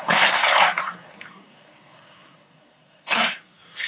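Spent .45 brass pistol cases rattling and clinking together in a hard-plastic shell sorter as it is shaken, for just under a second. A single short clatter of brass follows near the end.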